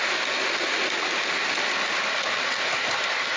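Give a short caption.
Model trains running on the layout's track.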